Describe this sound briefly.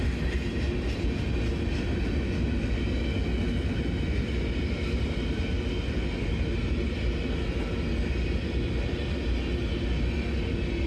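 Freight cars of a CSX mixed manifest train, covered hoppers and open-top gondolas, rolling steadily past, their steel wheels running loud and continuous on the rails.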